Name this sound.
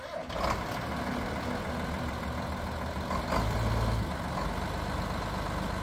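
tractor engine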